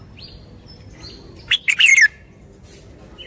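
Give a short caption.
Caged red-whiskered bulbul singing.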